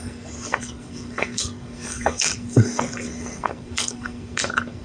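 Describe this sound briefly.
A person eating a peanut butter sandwich close to the microphone.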